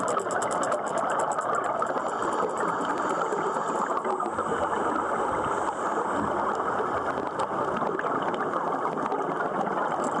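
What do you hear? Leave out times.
Steady underwater rush on a scuba dive.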